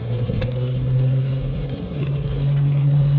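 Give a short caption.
Car engine running steadily while driving on a wet road, heard from inside the cabin, with tyre and road noise underneath.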